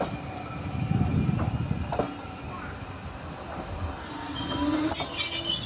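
Pannier tank steam locomotive moving slowly alongside the platform: a low rumble with a knock about once a second, and steam escaping at the cylinders. From about four and a half seconds in, high-pitched wheel squeal becomes the loudest sound.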